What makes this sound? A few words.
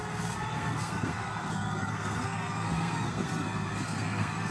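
tractor engine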